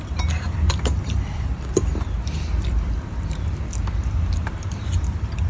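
A toddler chewing a mouthful of spaghetti, with scattered small clicks over a steady low rumble.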